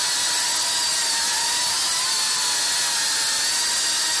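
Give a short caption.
An FPV tiny whoop drone's small motors and propellers whining steadily over a loud hiss, the pitch wavering slightly up and down as the throttle changes.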